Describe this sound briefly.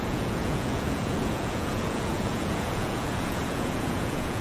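Ocean waves washing onto a shore: a steady, even rush of surf with no single breaker standing out.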